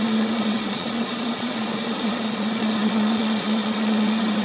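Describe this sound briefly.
Handheld gas blowtorch burning steadily on a bandsaw blade joint, heating it for silver soldering: a constant hissing rush with a steady hum.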